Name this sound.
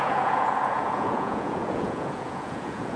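road traffic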